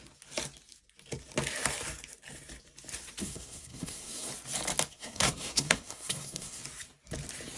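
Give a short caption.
Tape-wrapped cardboard parcel being torn open by hand: irregular ripping and crinkling of packing tape and cardboard, in bursts with short pauses between.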